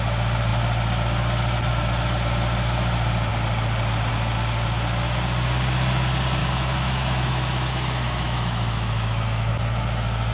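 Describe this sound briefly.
Sonalika Tiger tractor's diesel engine running steadily under load while it drives a rotavator through the soil.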